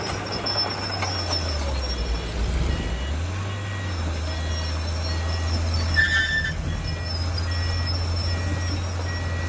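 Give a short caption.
Diesel engines of heavy earthmoving machinery, a bulldozer working with a dump truck, running steadily.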